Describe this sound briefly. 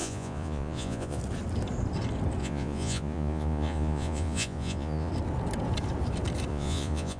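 A steady low rumble throughout, with frequent clicks and scrapes as the switch machine's electric motor is handled and shifted in its metal housing.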